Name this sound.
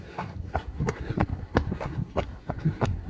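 footsteps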